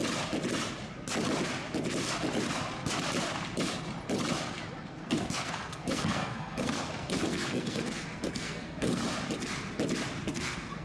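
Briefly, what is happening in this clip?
Sustained blank gunfire from WW2-era rifles.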